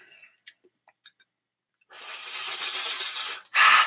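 A man breathing out hard through his open mouth against the burn of a very hot sauce: a long hissing breath after a near-silent start, then two sharp huffs near the end.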